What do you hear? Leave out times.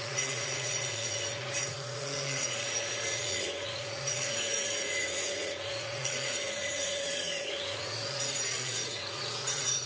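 Angle grinder fitted with a dust shroud grinding a concrete floor, running continuously, its pitch wavering up and down as it is pushed over the surface.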